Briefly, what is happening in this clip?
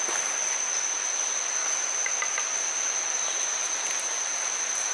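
Forest insects droning: one steady, unbroken high-pitched whine over a soft even hiss, with a few faint ticks.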